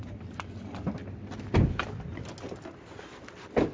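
A pickup truck door shut with a single heavy thump about two seconds in, followed by a second, quieter knock near the end.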